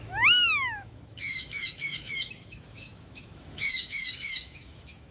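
Alexandrine parakeets calling: three rising-and-falling whistled calls at the start, then two bouts of rapid, harsh chirps, about three a second.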